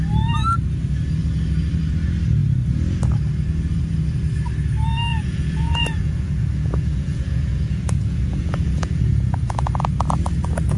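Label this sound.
monkey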